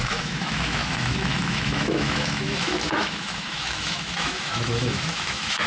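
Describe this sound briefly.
Frozen pork pieces sizzling steadily in hot oil in a frying pan. A few sharp knocks of a spatula against the pan come through.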